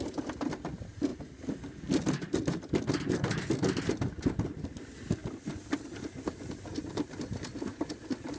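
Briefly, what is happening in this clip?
Summer toboggan sled rumbling and rattling as it slides fast down a metal trough, with a dense stream of small knocks. It grows louder in stretches and eases again.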